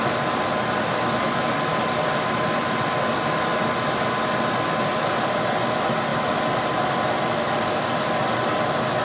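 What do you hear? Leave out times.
An electric fan motor running just after being switched on.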